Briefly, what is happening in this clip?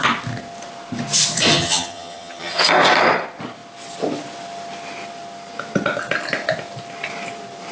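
A beer bottle's crown cap being prised off with a bottle opener.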